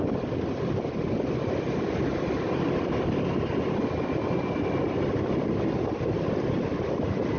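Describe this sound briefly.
Car driving along a wet street: steady engine and tyre noise, with the traffic around it, faintly rising and falling now and then.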